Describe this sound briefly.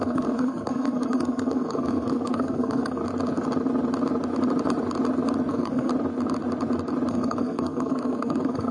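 Ducati Hypermotard's V-twin engine running steadily at an even pitch as the motorcycle is ridden along a dirt forest road.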